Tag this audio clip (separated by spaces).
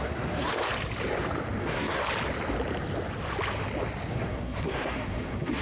beach breaking-waves coast coastal crashing field-recording ocean relaxing river sea seaside shore sound-of-water splash splashing surf water water-crash Water-sound wave waves